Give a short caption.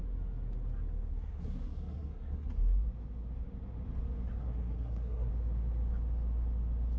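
Scania S460's six-cylinder diesel engine running at low speed while the truck moves slowly, heard inside the cab as a deep, steady rumble. A few short thumps break through it.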